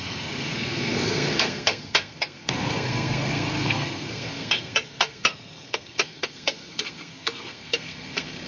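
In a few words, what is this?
spatula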